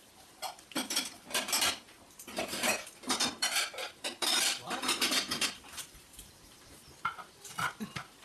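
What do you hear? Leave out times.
Irregular metal clinking and clattering, some strikes leaving a short ringing tone.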